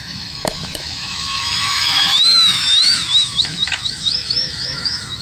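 High-pitched whine of an electric RC trainer plane's 2830 1000KV brushless motor and propeller in flight. The pitch wavers up and down as the plane passes, loudest about two and a half seconds in and then fading. Two faint clicks come near the start.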